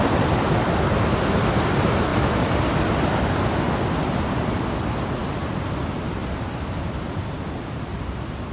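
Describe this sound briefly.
A fast mountain creek rushing.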